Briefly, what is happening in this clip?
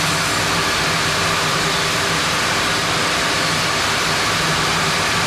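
Large sawmill band saw running, with the log carriage feeding a rain tree (monkey pod) log through the blade.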